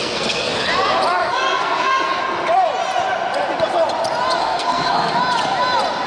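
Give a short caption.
Live basketball on an indoor hardwood court: a ball being dribbled, with sharp bounces, and sneakers squeaking in short bursts, over a background murmur of voices in the hall.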